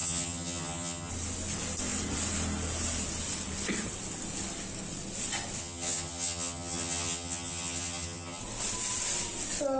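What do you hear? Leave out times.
Scattered light knocks and clicks of laser-cut plywood kit sheets and plastic parts bags being handled on a tiled floor, over a faint low hum.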